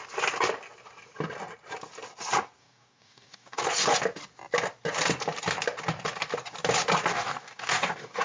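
Hands handling a cardboard subscription box and its contents: paper cards and plastic-packaged items rustling, sliding and scraping, with cards set down on a tabletop. The noise comes in irregular bursts, with a short pause about three seconds in.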